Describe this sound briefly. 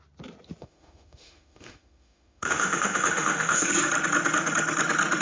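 The igniter and trip finger of a Nelson Brothers hit-and-miss engine being snapped by hand.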